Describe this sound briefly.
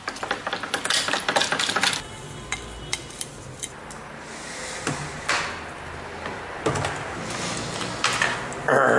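Handling sounds from setting up an electrolysis rust-removal bath.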